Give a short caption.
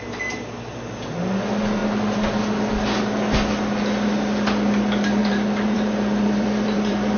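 Countertop microwave oven: a few short keypad beeps.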